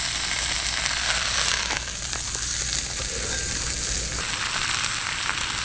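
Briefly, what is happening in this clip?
Steak and corn sizzling steadily in a hot iron frying pan, an even frying hiss with a few faint pops.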